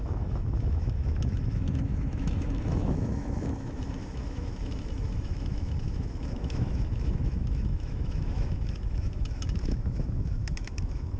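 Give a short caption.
Wind blowing across the microphone of a mountain bike rider descending a downhill trail, with steady tyre and trail rumble.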